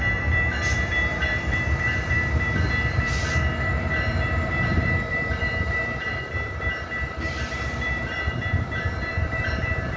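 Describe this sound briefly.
Level-crossing warning bell ringing steadily while a GO Transit MP40PH-3C diesel locomotive approaches.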